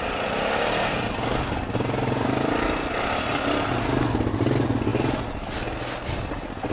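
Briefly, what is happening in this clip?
Honda ATV engine running and revving up in surges.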